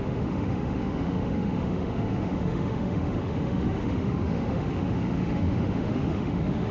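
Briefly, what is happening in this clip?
Car travelling at steady highway speed: constant tyre and road noise with the engine running underneath, heaviest in the low end and unchanging throughout.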